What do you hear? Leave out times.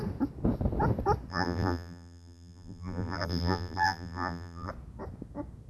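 Very young Great Pyrenees–Akbash puppies whimpering and squeaking in bouts of short, high cries, with rustling from the puppies shifting on their rug.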